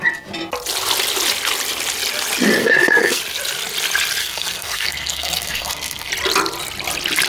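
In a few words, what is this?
water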